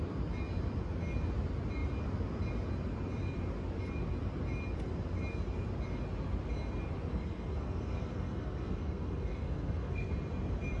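Amtrak California bilevel passenger train rolling slowly through the station with a steady low rumble, and a faint bell dinging about once a second. Near the end a loud multi-tone train horn sounds.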